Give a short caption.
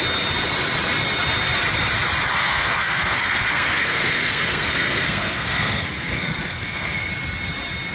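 Jet airliner engines running with a steady high-pitched whine over a rushing roar.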